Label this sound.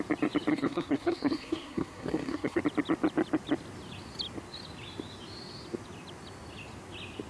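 merganser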